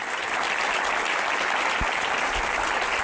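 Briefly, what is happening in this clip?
An audience of many people applauding. After a nearly quiet start.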